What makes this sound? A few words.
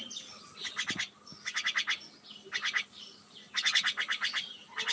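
myna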